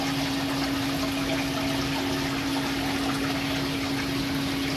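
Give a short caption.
Steady trickling and circulating water of a running saltwater aquarium, with a steady low hum underneath.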